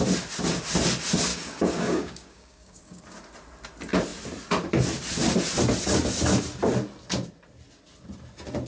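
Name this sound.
scraping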